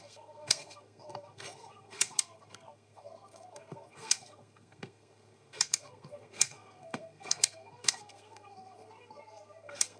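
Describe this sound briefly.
Kitchen knife cutting eggplant on a thin plastic cutting board.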